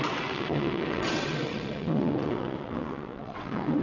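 Hockey play on a tiled rink floor: a few sharp knocks and thuds of sticks, puck and players against the floor and boards, roughly a second apart, each echoing in the large hall.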